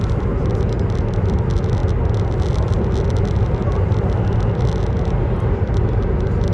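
Steady low rumble of a CR400BF Fuxing high-speed electric multiple unit running on the line, heard from inside the passenger cabin.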